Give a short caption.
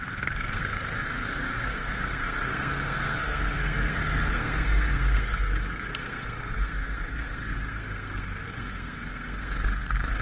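Dirt bike engine running while riding over sand, its note rising and falling with the throttle, with steady wind and rushing noise over it.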